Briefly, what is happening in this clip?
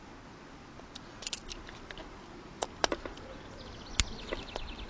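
Small metallic clicks and taps of a screwdriver working the jets of an open Mikuni carburettor.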